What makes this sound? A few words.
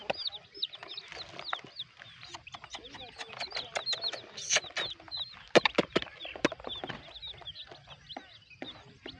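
chicks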